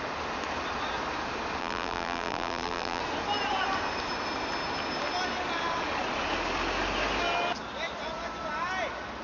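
Steady city traffic noise around an outdoor football court, with players' shouts breaking through now and then: a loud shout just after the start and a few more calls near the end.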